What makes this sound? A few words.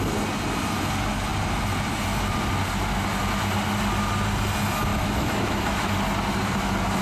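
bulldozer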